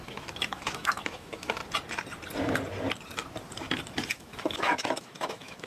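Chopsticks and a wooden spoon clicking and scraping against a frying pan as sauced ramen noodles are stirred and lifted: a quick, irregular run of sharp clicks with a couple of brief softer swishes.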